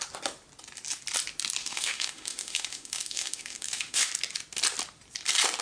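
A trading-card pack wrapper crinkling as it is torn open and pulled off the cards, with irregular crackly bursts that are loudest around four seconds in and again just before the end.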